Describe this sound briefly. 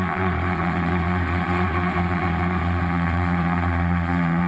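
Homemade quadcopter's four brushless outrunner motors (Turnigy 2217, 1050 kV) spinning 10x4.5 slow-fly propellers in flight, heard close up from the onboard camera. A loud, steady hum that shifts a little in pitch as the throttle is adjusted.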